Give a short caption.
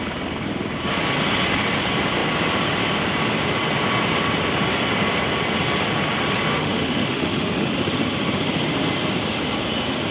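MV-22 Osprey tiltrotors running on the ground: a steady turbine whine with a few high tones over the rush of the proprotors. The level changes abruptly several times.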